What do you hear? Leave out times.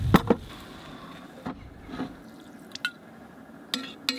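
Metal spoon stirring and scraping in an enamelled skillet.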